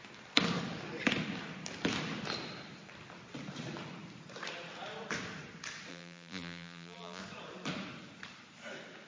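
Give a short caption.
A basketball bouncing on a hardwood gym floor during a game, as irregular sharp thuds that echo in the large hall.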